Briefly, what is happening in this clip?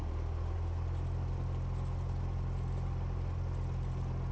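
Cessna 172's piston engine and propeller heard from inside the cockpit, running steadily at low taxi power.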